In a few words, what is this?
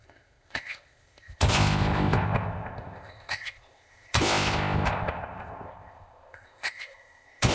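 mortar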